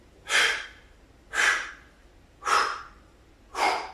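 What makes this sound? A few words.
breathing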